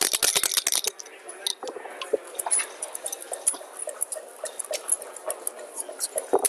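Backgammon dice rattling in a dice cup, a rapid run of clicks for about the first second, then the dice thrown onto the board. After that, scattered sharp clicks as the checkers are picked up and set down on the board.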